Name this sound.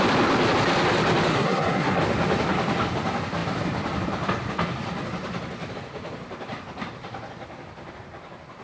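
steam locomotive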